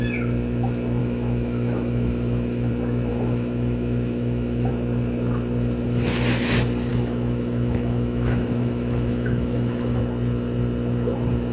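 Steady low electrical hum, with a brief rush of noise about halfway through.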